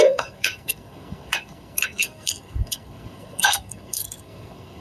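Flat screwdriver prying and twisting around the stuck metal ring of a split transfer case rear output seal, making short, irregular metal clicks and scrapes, about ten in all.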